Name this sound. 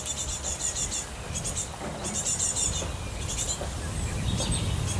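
chirping wildlife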